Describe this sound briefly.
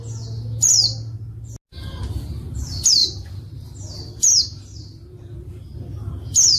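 Female white-eye (pleci) calling.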